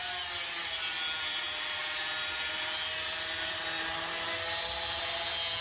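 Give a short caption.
Handheld power grinder running continuously against the sheet steel of an old van part, stripping paint and rust back to bare metal.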